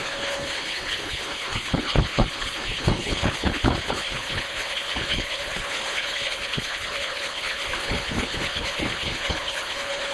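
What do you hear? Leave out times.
Blow dryer running steadily: a constant rush of air with a steady motor whine, and the airflow gusting against the microphone in irregular low rumbles as it is worked through a puppy's thick coat.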